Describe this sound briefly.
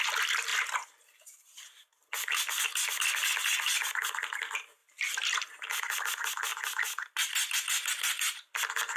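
A spray bottle being sprayed very rapidly close to the microphone.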